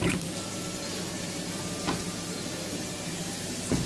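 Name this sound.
food into pot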